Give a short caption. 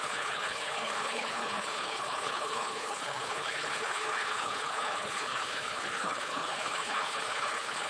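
Handheld hair dryer blowing steadily while drying a person's short hair.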